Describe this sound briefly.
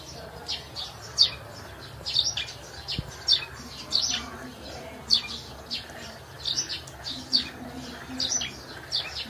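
Small birds chirping in a steady morning chorus.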